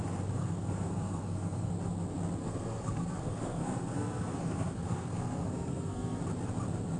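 Engine drone and road noise heard from inside a vehicle moving along a highway: a steady low hum over a constant rush.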